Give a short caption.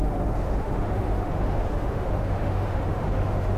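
Steady low rumble of wind on the microphone, with no distinct events.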